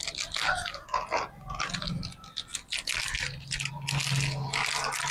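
Irregular close-up crunching and chewing, as of something crunchy being bitten and eaten, with a low steady hum joining in about halfway through.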